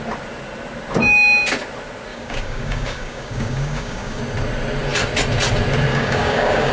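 A short, loud warning tone sounds about half a second in. Then the tram's electric traction motors set in with a steady low hum as it pulls away from the stop, with a few sharp clicks over the rails. Near the end a tram passing on the next track adds rising rumble and a whine falling in pitch.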